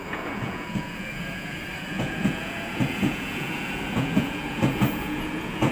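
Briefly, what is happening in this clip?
London Underground trains running through a station on adjacent tracks.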